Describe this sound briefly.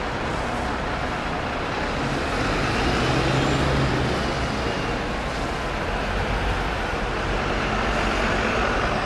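Diesel buses pulling away and passing at a busy city bus stop over steady traffic noise.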